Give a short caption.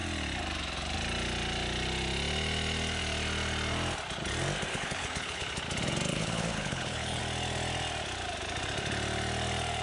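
Enduro dirt bike engine being ridden, revving up and dropping back several times between steadier stretches of throttle.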